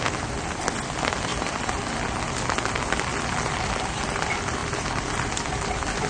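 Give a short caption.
Steady rain falling, with many separate drop hits close by.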